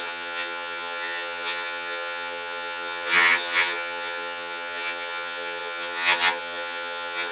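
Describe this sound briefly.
Metal closet-shelving hardware being handled and fitted at the wall: irregular clinks, knocks and small rattles in scattered clusters, over a faint steady high hum.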